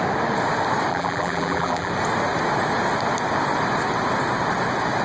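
Steady rush of a flooded river running high, with a few faint clicks.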